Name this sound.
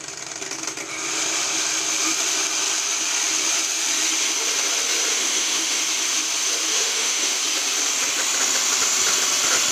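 RC car drivetrain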